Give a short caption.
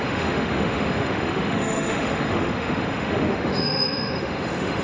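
Steady heavy-vehicle and machinery rumble as military vehicles are moved down a cargo ship's metal ramp and out of its vehicle deck. Short high squeaks come in the last part.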